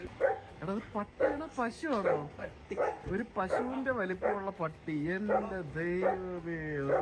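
A golden retriever whining and yipping, mixed with people's voices; the longest whine, with a wavering pitch, comes near the end.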